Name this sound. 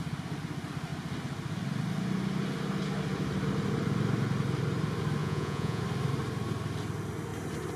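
background hum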